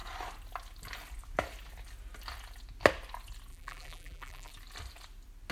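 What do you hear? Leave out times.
A metal spoon stirring a thick mayonnaise-dressed macaroni salad in a plastic bowl: a wet, squishy mixing noise with scattered clicks of the spoon against the bowl.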